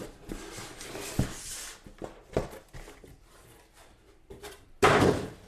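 Cardboard hobby boxes being lifted out of a cardboard shipping case and set down in stacks, with rustling and light knocks of boxes against cardboard and the table, and one louder thump about four and a half seconds in.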